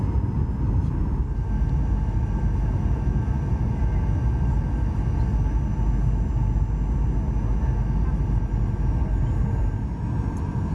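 Cabin noise inside a Boeing 737 during its approach, heard from a window seat beside the jet engine: a steady, heavy low rumble of engine and airflow with a constant whine on top.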